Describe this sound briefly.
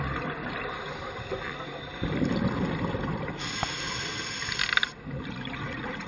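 Scuba diver breathing through a regulator underwater.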